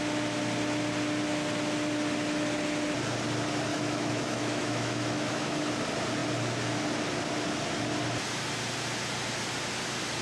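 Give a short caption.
GC-100-S-DF plastic recycling pelletizing line running: a loud, steady mechanical noise.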